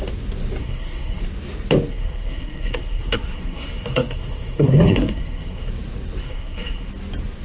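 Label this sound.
ratchet tool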